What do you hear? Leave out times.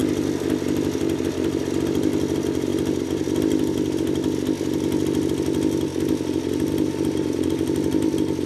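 Kawasaki TJ27 brush cutter's 27cc two-stroke engine revved up and back down again and again.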